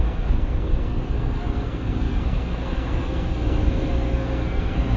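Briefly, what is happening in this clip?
Diesel engine of a CAT M314F wheeled excavator running steadily while its hydraulic boom and attachment move.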